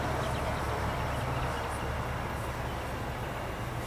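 Steady low engine hum with an even noisy rush over it, like a vehicle or machine running.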